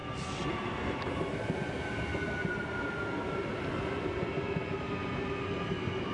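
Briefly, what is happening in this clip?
An Adelaide Metro 4000 series electric train passing close by with a rumbling run and a motor whine falling in pitch.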